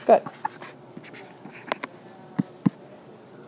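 Stylus writing on a tablet screen in a small classroom: faint scratching, with two sharp taps about two and a half seconds in, over a faint steady hum.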